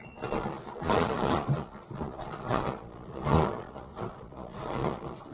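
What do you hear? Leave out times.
Dry laundry being pulled out of a tumble dryer and handled.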